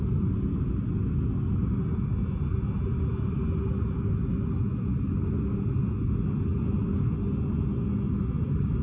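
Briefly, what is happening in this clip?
Yamaha R3 motorcycle's 321 cc parallel-twin engine held at high revs, with heavy wind rush, heard from inside the rider's helmet.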